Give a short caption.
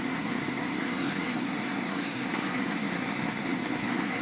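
Steady hum of an electric pump running, with water bubbling and churning where the hose feeds the tub.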